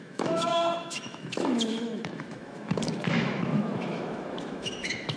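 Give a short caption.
Tennis rally on an indoor hard court.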